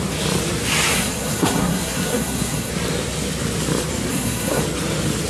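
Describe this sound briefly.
A cat purring steadily, a low, even rumble.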